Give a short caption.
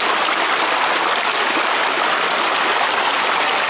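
Flash-flood runoff rushing in a shallow, churning sheet over forest ground and down a dirt driveway, a steady rushing-water noise from heavy overflow. Small sharp ticks and splashes are scattered through it.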